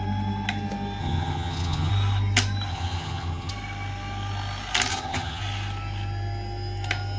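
AGB-3K attitude indicator's gyro rotor, run on three-phase 36 V 400 Hz, whining as it spins up, the whine rising slowly in pitch over a low steady hum. A few sharp clicks and a short rattle, the loudest about two and a half and four and a half seconds in, as a hand handles the instrument.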